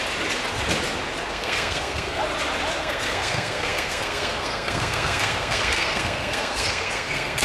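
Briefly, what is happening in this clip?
Sports-hall ambience during an indoor futsal match: crowd chatter and shouts echoing in the hall, with occasional sharp thuds of the ball being kicked.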